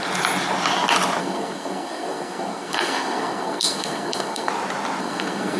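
Small scissors snipping through the thin clear plastic wrap around a pair of AAA batteries: a scattered series of faint, short snips at irregular intervals.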